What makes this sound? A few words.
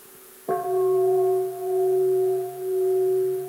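bell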